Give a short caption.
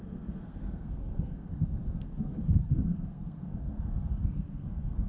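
Wind buffeting the microphone on an exposed mountain lookout.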